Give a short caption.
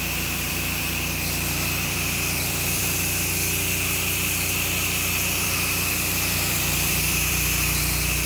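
Pressure washer wand spraying a wide fan of water onto vinyl house siding, with the machine's engine and pump running steadily underneath.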